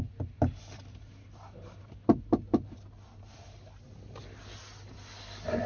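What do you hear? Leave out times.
Car interior trim being handled: scattered clicks, taps and knocks from panels and fittings over a low steady hum.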